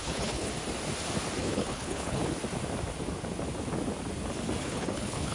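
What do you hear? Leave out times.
Ocean surf breaking and washing in on a windy morning, with wind buffeting the microphone in a steady low rumble.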